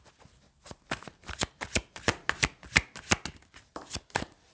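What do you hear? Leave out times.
A deck of tarot cards shuffled by hand: a quick, irregular run of sharp card slaps and flicks.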